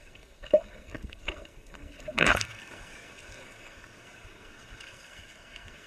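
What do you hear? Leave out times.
Seawater lapping and splashing against a waterproof action camera held at the surface.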